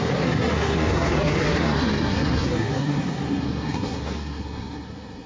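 Passenger train coaches running past at speed: a steady rumble of wheels on rails, loudest about one and a half seconds in, then fading away as the train recedes.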